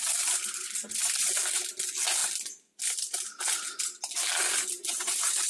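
Paper wrapper crinkling and tearing in irregular bursts as a paper straw is unwrapped.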